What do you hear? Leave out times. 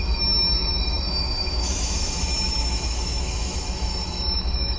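Freight train's steel wheels squealing against the rail as it rounds a tight curve.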